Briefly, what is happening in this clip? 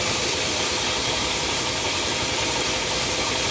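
Sawmill machinery running steadily: a constant mechanical drone with several held tones over an even hiss.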